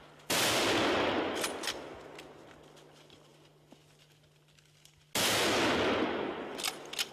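Two rifle shots about five seconds apart, each sudden and loud with a long echo fading over a second or more. A couple of short sharp clicks follow each shot.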